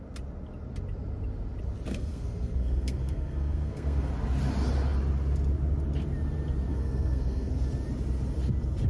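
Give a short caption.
Car interior while driving.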